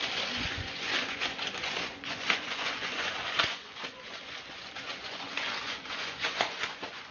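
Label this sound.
plastic bag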